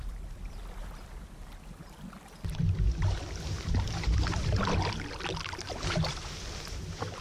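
Wind buffeting the microphone, with water lapping and splashing against a canoe on choppy open water. It turns suddenly louder and gusty about two and a half seconds in, after a quieter low rumble.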